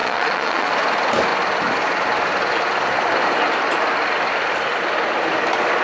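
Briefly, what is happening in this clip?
Busy street ambience: the steady noise of a crowd's voices and traffic.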